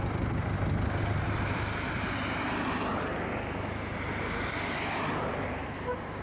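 Road traffic noise over a steady low engine hum; a passing vehicle swells and fades in the middle, and two short beeps sound about six seconds in and near the end.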